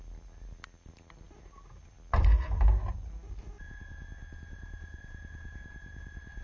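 Small electric RC tug boat running on the water, heard from a camera on its deck: a low rumble with rapid small ticks, and a loud thump and rattle about two seconds in. From about three and a half seconds in, a steady high motor whine joins the rumble.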